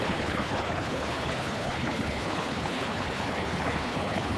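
Steady rushing of muddy floodwater flowing across a street.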